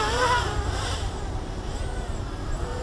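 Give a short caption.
Small quadcopter's electric motors and propellers whining in the air.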